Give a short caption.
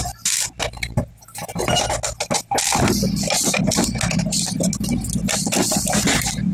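Irregular clicks, taps and scrapes of a small screwdriver and hands working on the plastic housing of a Panasonic KX-TS500MX corded telephone as it is unscrewed and taken apart.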